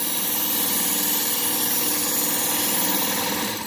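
Work Sharp Ken Onion Edition electric belt sharpener running steadily, its coarse abrasive belt grinding the edge of a steel knife blade drawn through the angle guide. The motor is switched off and winds down near the end.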